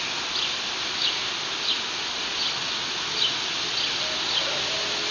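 Outdoor ambience: a steady high hiss with a faint short high chirp repeating roughly every three-quarters of a second.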